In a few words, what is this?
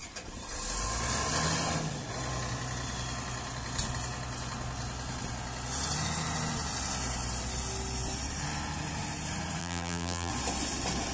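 excavator engine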